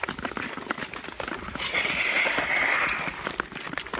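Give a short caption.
Tour skate blades gliding and scraping on natural lake ice, with frequent sharp clicks and taps of blades and ice-pole tips on the ice.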